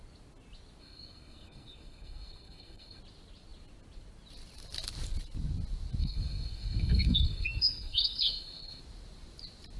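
Diamond firetails giving short, high chirps and whistles, faint at first, then a few louder calls near the end, over a low rumble.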